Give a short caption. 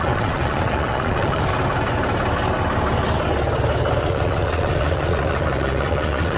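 A few faint clicks.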